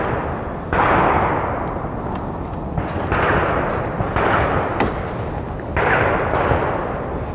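Several distant shotgun shots from a clay-shooting range, about five in all, each starting sharply and rolling away in an echo that lasts about a second.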